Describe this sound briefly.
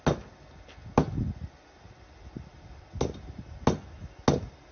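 Hand hammer forging red-hot coil-spring steel on a round steel block anvil.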